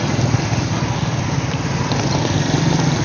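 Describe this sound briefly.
Small motorcycle engine running steadily while riding, with road and wind noise.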